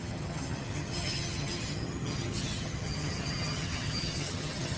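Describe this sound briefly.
Freight train cars rolling past close by: a steady low rumble of steel wheels on rail, with high-pitched wheel squeal that comes and goes and clicking as the wheels run over rail joints.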